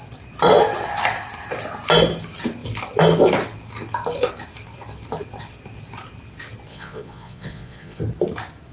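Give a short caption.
Scattered soft crunches and clicks of cauliflower florets being cut and broken with a knife over a steel pot, along with a golden retriever chewing the cauliflower bits it picks off the floor.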